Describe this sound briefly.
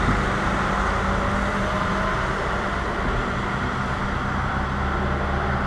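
Fire engine's diesel engine idling, a steady low rumble.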